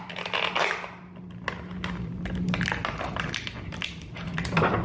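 Clear plastic packaging crinkling and crackling as a small action figure is worked out of it, with irregular sharp clicks and rustles.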